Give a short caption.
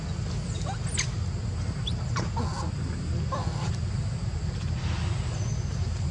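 Young macaques giving short squeaks and chirps.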